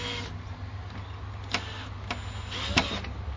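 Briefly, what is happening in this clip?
Ryobi cordless drill driving a screw into a wooden coop panel.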